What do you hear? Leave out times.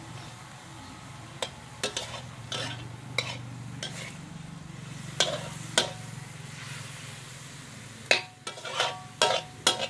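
Metal spatula scraping and knocking against a metal wok as pieces of meat are stir-fried over a wood fire, with a steady frying sizzle underneath. A few scattered strokes come first.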